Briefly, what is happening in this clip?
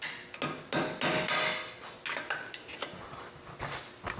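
About a dozen sharp metal taps at an uneven pace, some with a brief ring: a hand tool bending the lock washer tabs over against the wheel-bearing lock nuts on a Toyota Land Cruiser 100 series front hub, to lock the nuts in place.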